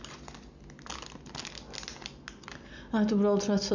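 Crinkling of a plastic food wrapper being handled: a quick, irregular run of crackles for about three seconds. A woman's voice comes in briefly near the end.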